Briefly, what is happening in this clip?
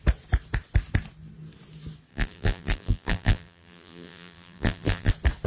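Fingers tapping and handling a smartphone right against its microphone.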